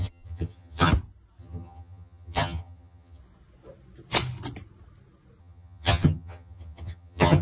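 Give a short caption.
Slime being pressed, stretched and kneaded by hand: sticky squelches and pops coming in quick irregular clusters.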